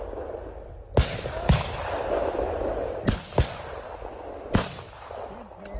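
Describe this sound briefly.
Over-and-under shotgun firing at clay targets.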